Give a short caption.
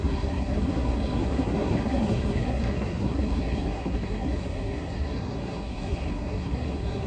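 CSX freight train of covered hopper cars rolling past.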